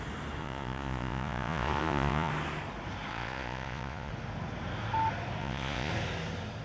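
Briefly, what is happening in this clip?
Street traffic noise.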